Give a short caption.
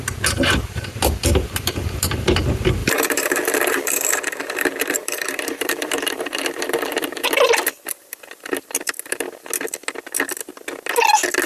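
Scattered small clicks and taps of hand work: metal screws and an Allen key knocking against a plastic fan and a 3D-printed plastic housing as the fan is screwed on.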